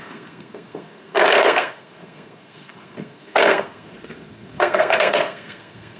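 Bio-Chem Stars filter media rattling and clattering against the plastic media basket as they are pushed into its chamber, in three bursts: about a second in, a sharp clack near the middle, and again near the end.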